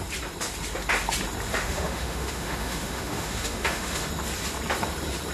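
A large pot of stew peas simmering on a gas hob: a steady low rumble with a few light clicks and pops scattered through it.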